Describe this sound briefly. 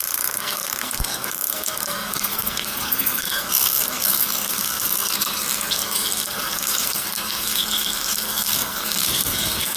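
Hand tools cutting and scraping between the links of a carved teak wood chain: short bursts of scratchy strokes from a blade and abrasive on the wood, with a few sharp clicks.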